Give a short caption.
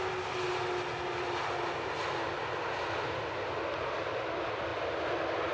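Boeing 747-400's four jet engines building from a faint rush into loud, steady jet noise.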